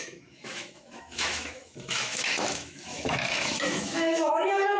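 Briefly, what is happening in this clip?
Irregular clinks and clatter of metal dishes and utensils being washed.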